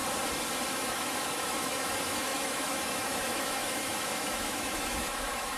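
Rushing water of a waterfall, a steady even hiss.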